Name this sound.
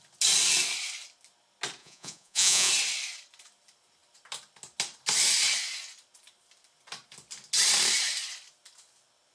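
electric screwdriver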